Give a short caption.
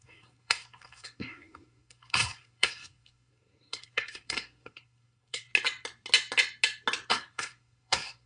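Spatula scraping and tapping a small glass bowl out over a food processor: scattered clinks and knocks.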